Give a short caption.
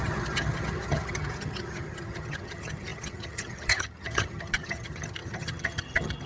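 Hand-lever hydraulic pump and hole punch being worked on a metal plate: scattered metal clicks and knocks.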